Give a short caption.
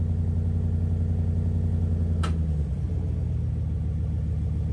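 Ford F-150 pickup's engine cranking briefly.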